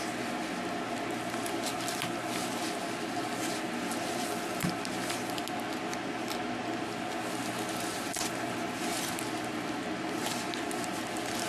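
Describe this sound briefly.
Scattered sharp clicks and knocks of hand tools and small metal parts as a slide projector is dismantled for scrap, over a steady low hum.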